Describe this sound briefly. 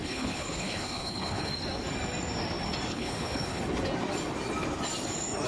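Narrow-gauge tourist train heard from its open-air upper deck: a steady running noise of wheels on rail, with high-pitched wheel squeals coming and going as it takes the curves.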